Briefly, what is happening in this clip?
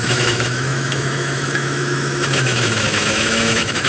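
Electric centrifugal juicer running steadily with a motor hum while it grinds apples, carrots, lemons, limes and ginger. Louder grinding spells come several times as pieces are pushed in, and the motor's pitch dips now and then under the load.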